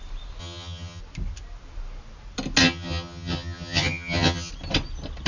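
Hard plastic car interior trim at the under-seat drawer frame being handled and worked loose: a quiet stretch, then a run of sharp clicks and knocks starting about two seconds in.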